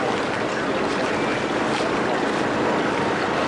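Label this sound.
ambience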